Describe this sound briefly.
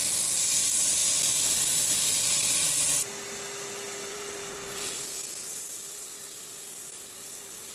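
80-grit sandpaper held against a cork rod grip spinning on a mini lathe.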